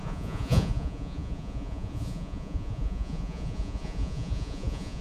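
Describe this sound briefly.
Kawasaki-Sifang C151C train carriage interior.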